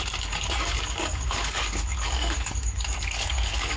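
Plastic vermicelli packet crinkling and tearing as it is pulled open by hand: a string of irregular small crackles and rustles.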